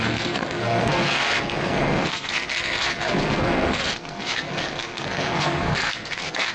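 Hardened sand-and-cement casting mould being broken apart and pulled off a freshly cast tractor seat: a run of scraping, crumbling and cracking noises with a few knocks.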